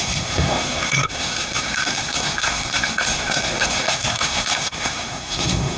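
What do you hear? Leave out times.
Cold butter grated on a handheld metal grater into a bowl of flour.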